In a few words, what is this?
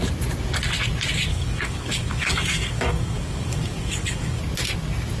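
adhesive pearls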